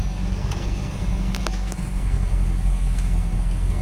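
Vehicle engine running with a steady low rumble, heard from inside the cab as the vehicle moves slowly and turns. There is a faint short click about one and a half seconds in.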